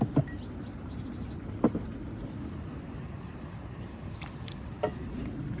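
A wooden ladle clicking and knocking against an enamel bowl and a cut-glass dish as pomegranate seeds in syrup are spooned in, with wet patters of the seeds: a few scattered sharp clicks, the loudest about one and a half seconds in.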